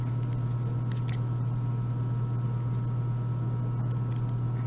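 A steady low hum throughout, with a few faint light clicks of a metal tool working inside the housing of a gutted euro cylinder lock.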